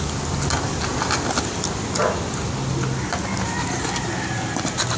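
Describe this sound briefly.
A dog snapping up and chewing french fries from a hand: faint scattered clicks and snaps.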